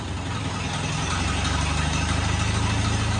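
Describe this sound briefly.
1937 Allis-Chalmers WC tractor's four-cylinder engine running steadily at idle.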